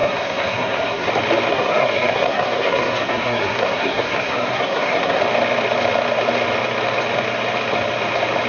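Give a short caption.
Tap spinning in a machine spindle, hobbing teeth into a threaded bolt pressed against it.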